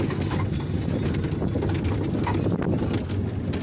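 Miniature ride-on train under way, its open carriage clattering and rattling along the track with many quick knocks.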